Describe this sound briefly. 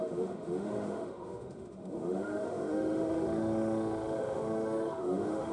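Leaf blower engine running at high throttle.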